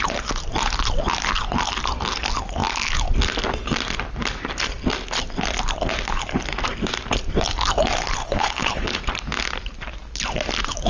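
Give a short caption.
Raw basmati rice grains being chewed: a dense, continuous crunching of sharp cracks and crackles.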